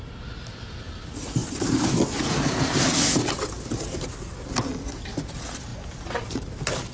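Cardboard box being opened by hand: the flaps rustle and scrape for a couple of seconds, followed by a few light knocks and taps.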